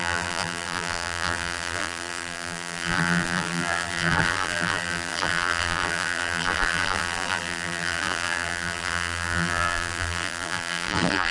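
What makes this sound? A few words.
skis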